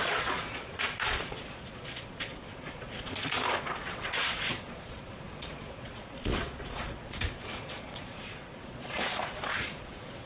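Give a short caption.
Scattered handling sounds of paper and a round plastic mesh printing tool being lifted, moved and set down on a gel plate, in short rustling bursts.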